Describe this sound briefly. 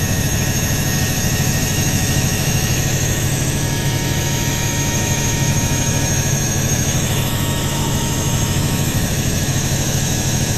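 Small Comet Elegant 24 V DC submersible pump running with a steady hum and a faint high whine.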